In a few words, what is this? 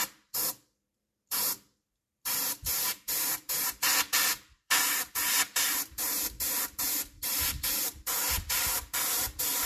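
airbrush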